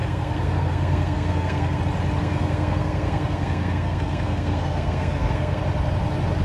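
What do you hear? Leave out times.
Crawler bulldozer's diesel engine running steadily at an even low pitch as the machine wades through deep floodwater.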